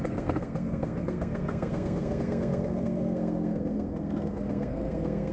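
Kawasaki Ninja two-stroke motorcycle engine running at low revs, its pitch easing down a little as the bike rolls to a stop at the curb, then idling steadily.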